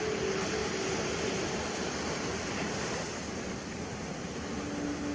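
Sea waves washing onto a sandy shore, a steady rushing surf. A faint steady hum lies underneath; it fades about half a second in, and another starts near the end.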